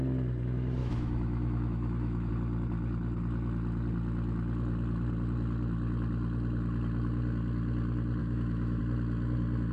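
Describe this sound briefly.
Toyota 2JZ-GTE straight-six with GSC S2 cams and a Tomei titanium exhaust idling at the tailpipe, on its cold fast idle after start-up.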